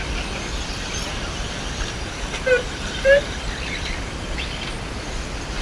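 Steady outdoor background noise with a low wind rumble on the microphone, broken about two and a half seconds in by two short chirps about half a second apart.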